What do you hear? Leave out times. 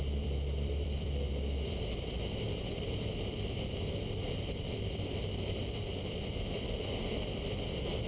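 Cessna 152's four-cylinder Lycoming O-235 engine and propeller running steadily in flight, heard from inside the cockpit. The low hum shifts pitch a few times.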